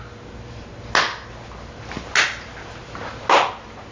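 One person slow-clapping: three single sharp hand claps, about a second and a quarter apart.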